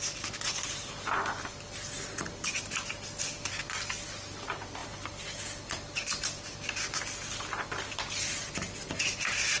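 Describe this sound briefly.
Glossy pages of a stapled comic book turned and smoothed flat by hand.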